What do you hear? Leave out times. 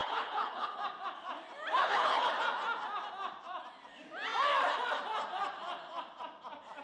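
A group of actors laughing together in six waves, each starting suddenly, sliding down in pitch and trailing off.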